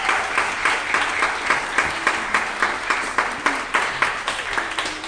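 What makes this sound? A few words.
applause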